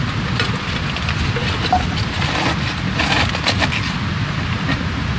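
Cabbage leaves crinkling and rustling as they are pressed down into a metal cooking pot, with light ticks and one sharp click about two seconds in, over a steady low rumble.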